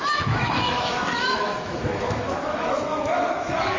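Players' shouts and calls across an indoor football pitch in a sports hall, scattered voices overlapping, with a couple of knocks in the first second.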